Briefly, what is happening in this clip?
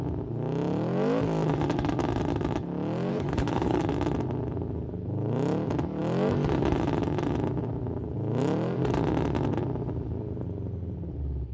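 Subaru Legacy BE5 flat-four revved in repeated free-rev blips at standstill through a catless HKS Jasma 51 straight-pipe exhaust, each rev rising and dropping back toward idle. It crackles and pops on the overrun from a custom pop-and-bang ('popcorn') map.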